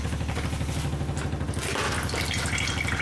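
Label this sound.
coffee machine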